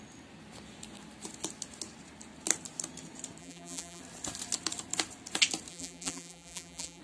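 Budgerigar pecking at crumbs on a tablecloth: quick, irregular sharp taps of its beak, sparse at first and thicker and louder in the second half.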